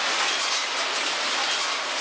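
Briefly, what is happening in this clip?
Powder packaging machine running: a steady, dense mechanical clatter and hiss with fine, rapid clicking.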